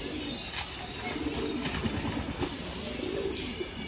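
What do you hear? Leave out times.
Racing pigeons cooing repeatedly, with scattered short splashes and flutters as they bathe themselves in a shallow tray of water.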